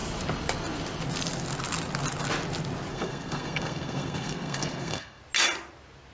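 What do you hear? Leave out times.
Small clinks and scrapes of metal candy-making tools on the counter.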